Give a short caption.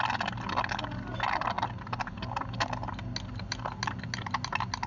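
Whipped cream dispenser being emptied into a stainless steel sink.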